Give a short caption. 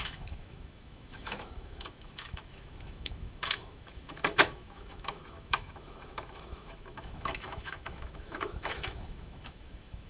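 Irregular small clicks and taps of hands handling metal shielding, connectors and wiring inside a Tektronix 468 oscilloscope chassis.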